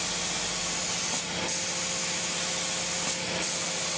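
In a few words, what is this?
spray gun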